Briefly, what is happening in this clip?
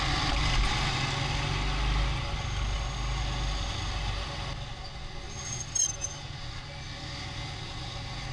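Motorcycle engine running steadily while riding slowly through traffic, with road noise around it, heard from the bike itself.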